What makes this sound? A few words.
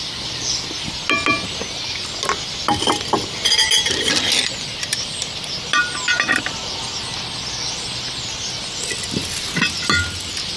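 utensils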